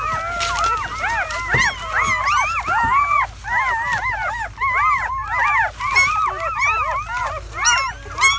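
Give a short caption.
A litter of newborn German Shepherd puppies squealing and whimpering together: many short, high-pitched cries that rise and fall, overlapping continuously.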